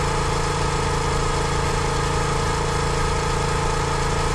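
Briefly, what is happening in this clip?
Yamaha FZ-07's parallel-twin engine running steadily while the motorcycle is ridden.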